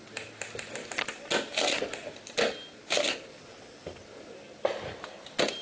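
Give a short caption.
Airsoft gunfire.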